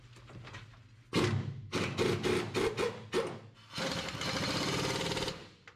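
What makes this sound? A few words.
impact wrench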